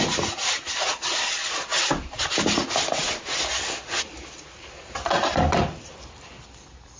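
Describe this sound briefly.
Hard plastic scooter cooling-shroud parts being handled: scattered knocks, clicks and rubbing as the pieces are turned over and set against a metal workbench.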